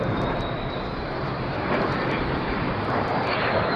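Aircraft engine running steadily, with a faint thin high whine over the engine noise.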